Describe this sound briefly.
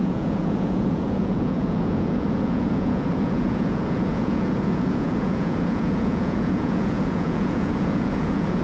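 Fire ladder truck's diesel engine running steadily, a loud, even low drone that does not change.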